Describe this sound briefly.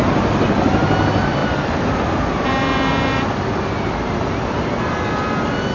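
City street traffic: a steady low rumble of engines and road noise.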